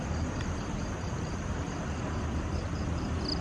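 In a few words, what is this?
insect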